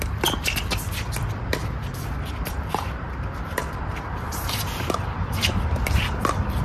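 Pickleball paddles striking a plastic pickleball in a doubles rally: a string of sharp pops, about one a second, the loudest two near the end.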